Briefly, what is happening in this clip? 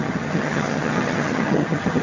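KiHa 48 diesel railcar under way, heard from inside: the diesel engine running and the wheels rolling on the rails, with many short clicks and knocks throughout.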